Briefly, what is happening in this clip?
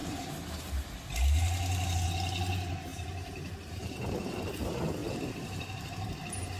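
Off-road buggy engines revving under load as the rigs climb sand and rock, the throttle rising and falling.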